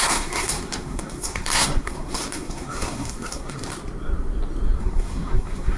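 Foil wrapper of a trading-card pack crinkling sharply as it is torn open, followed by cards being handled, with low bumping rumbles from about three and a half seconds in.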